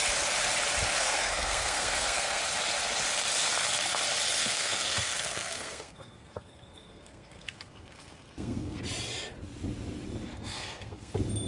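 Potatoes and dried meat sizzling loudly in oil in a wok over a wood fire, cutting off abruptly about five and a half seconds in. After that, only faint crackles and two short hisses.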